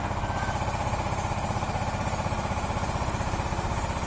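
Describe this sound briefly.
Small boat engine running steadily at an even speed with a fast, regular putter.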